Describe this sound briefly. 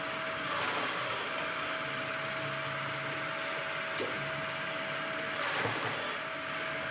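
Ljungby Multidriller four-head paper drilling machine running, with a steady motor hum and a constant whine.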